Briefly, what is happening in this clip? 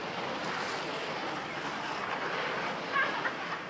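Steady rustling and rubbing of jacket fabric over a pocket-held camera's microphone while walking.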